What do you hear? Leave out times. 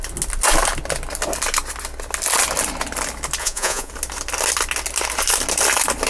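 Plastic wrapper of a baseball card pack crinkling and tearing as it is peeled open by hand.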